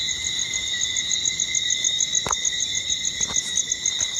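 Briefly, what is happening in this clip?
Steady night chorus of calling frogs or insects: a continuous high, fast-pulsing trill with overtones, with a few sharp clicks scattered through it.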